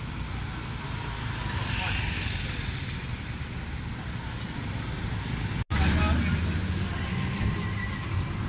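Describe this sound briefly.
Road traffic running steadily along a street.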